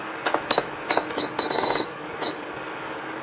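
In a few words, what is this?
frying fish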